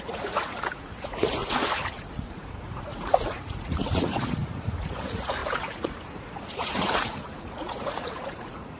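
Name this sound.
wading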